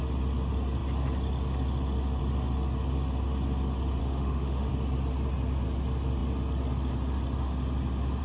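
Heavy engine idling steadily at an even pitch, with no change in speed.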